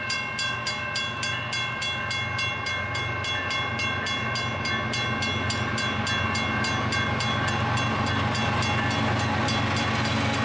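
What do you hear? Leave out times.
Railroad grade crossing bell ringing with steady, evenly spaced strokes.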